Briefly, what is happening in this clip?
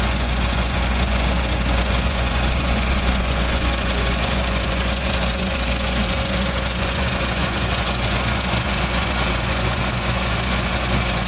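Tractor engine running steadily at a constant speed, a deep even hum that does not change.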